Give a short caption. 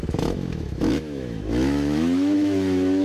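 Motorcycle engines revving, the pitch rising and falling several times.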